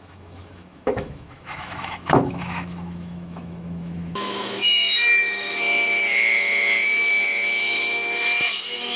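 Table saw with its blade at full height cutting through the side of a totara log for about six seconds, a loud steady whine with ringing tones that stops abruptly near the end. Before the cut, the saw hums with the blade spinning free and the log knocks twice against the jig as it is set in place.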